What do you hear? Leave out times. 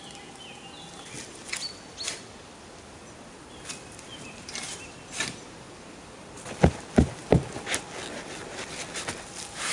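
Dull knocks of loose soil being tamped down around the base of an upright log post.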